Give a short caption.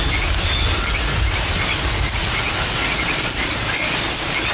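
Frogs calling.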